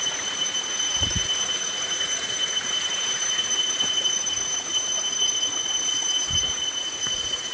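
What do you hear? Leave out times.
A steady high-pitched whine, unchanging throughout, over a soft hiss like running water, with a few dull low thumps from handling near the basin.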